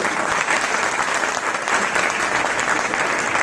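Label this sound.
audience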